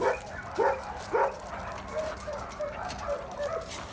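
A dog barking three times in quick succession, about half a second apart, then making quieter short whines.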